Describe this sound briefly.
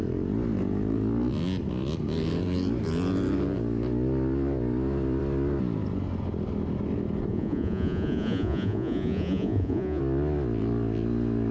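Dirt bike engine being ridden hard, revving up and dropping back over and over.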